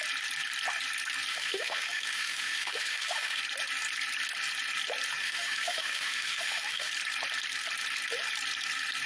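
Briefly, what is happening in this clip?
Small village fountain: water splashing and trickling steadily, with many small drips plinking through it.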